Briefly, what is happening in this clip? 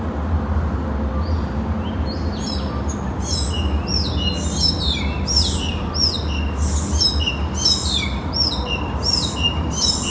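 Birds chirping over a steady low rumble of distant city noise.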